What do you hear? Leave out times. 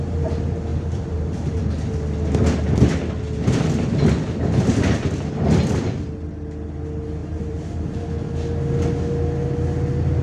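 Inside a moving MAZ-105 articulated city bus: the engine and drivetrain drone steadily under a constant whine.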